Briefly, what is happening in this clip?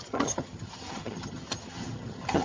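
Scattered sharp clicks and knocks of crew handling harnesses, buckles and equipment in a helicopter cabin, over a steady low rumble.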